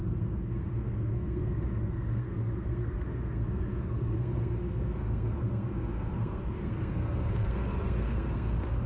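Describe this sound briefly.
Road noise inside a car cruising on a highway: a steady low rumble of tyres and engine.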